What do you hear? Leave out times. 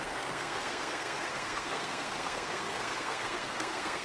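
Shallow rocky mountain stream rushing over stones, a steady loud water noise.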